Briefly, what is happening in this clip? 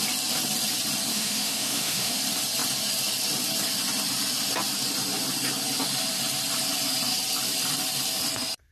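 Tap water running steadily into a utility sink while metal head studs are rinsed and scrubbed by hand with a rag, with a few light knocks.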